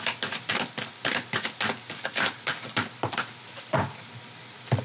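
Tarot deck being shuffled by hand, the cards clicking against each other about six times a second before the shuffling stops; a single sharp knock about four seconds in.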